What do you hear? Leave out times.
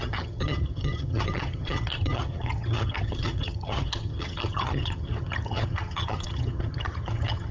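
Close-miked chewing of mouthfuls of biryani rice eaten by hand.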